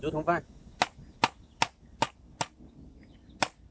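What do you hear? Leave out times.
Large knife chopping into the base of a fresh green bamboo stem.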